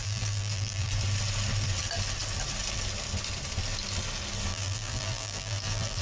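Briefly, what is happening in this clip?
Grated potato and egg-white batter sizzling in hot oil on a flat tawa as it is spooned on and spread into rounds, with a few sharp clicks of the metal spoon against the griddle.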